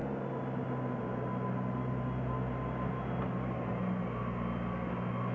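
Diesel engine of a backhoe loader used as a snowplough, running steadily as it drives along the street clearing snow.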